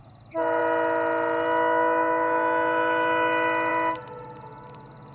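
EMD WDP-4B diesel locomotive's air horn sounding one long blast of several tones at once, lasting about three and a half seconds and starting just under half a second in.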